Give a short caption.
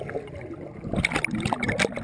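Scuba regulator breathing heard underwater.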